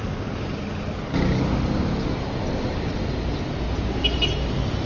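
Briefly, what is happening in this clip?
Road traffic heard while riding along a city street: a steady low rumble of passing motor vehicles.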